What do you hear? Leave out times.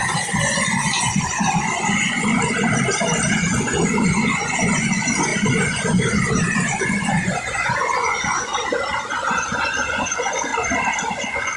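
Night chorus of insects: a steady high-pitched trilling at several pitches at once.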